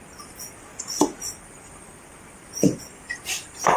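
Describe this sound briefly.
A thin steel vent wire being pushed into the rammed moulding sand of a sand-casting mould, making irregular short taps and scratches.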